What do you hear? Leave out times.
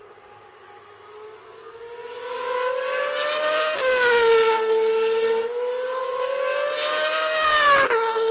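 Toro Rosso Formula 1 car's engine at high revs on track, its pitch climbing steadily through each gear and dropping sharply at the gear changes, a few times.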